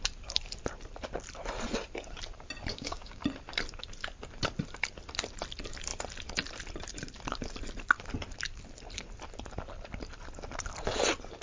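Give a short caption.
A person chewing food close to the microphone, with wet mouth sounds and irregular crunching.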